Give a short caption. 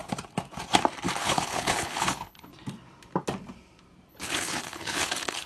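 Cardboard blind box being handled and opened with scattered clicks and crackles.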